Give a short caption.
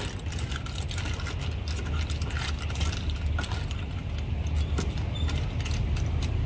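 Snails in their shells being stirred with a metal ladle in a metal pot.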